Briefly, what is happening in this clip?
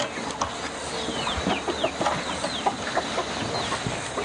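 Chickens calling: many short, high, falling peeps and clucks.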